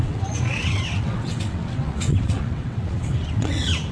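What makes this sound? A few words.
merry-go-round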